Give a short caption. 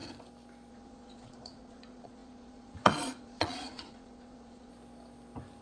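Chef's knife chopping celery on a wooden cutting board.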